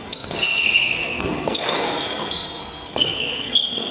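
Sports shoes squeaking on an indoor badminton court floor during a doubles rally, many short high squeaks, with a few sharp racket hits on the shuttlecock.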